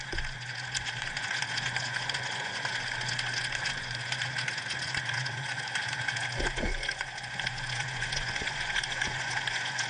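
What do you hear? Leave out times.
Underwater noise picked up by a submerged camera.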